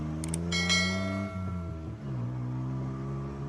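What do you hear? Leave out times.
Tuk-tuk engine pulling away, heard from inside the open cabin.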